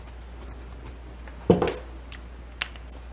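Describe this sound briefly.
Hand-handling of a small metal gas valve and a screwdriver.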